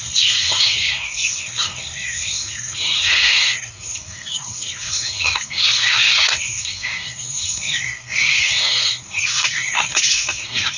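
Rural outdoor ambience: insects trilling high in a steady, even pulsing rhythm, with scattered short bird chirps and a few brief scratchy noises.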